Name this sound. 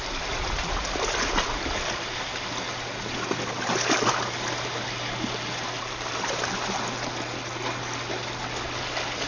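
sea waves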